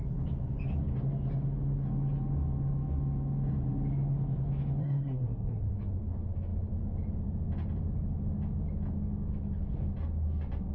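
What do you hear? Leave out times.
City bus heard from inside the cabin while under way: the engine's low drone and road noise run steadily, with frequent small rattles and clicks from the bodywork.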